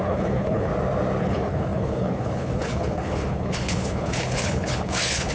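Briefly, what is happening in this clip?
A small fire of dry leaves and twigs crackling in a metal fire bowl.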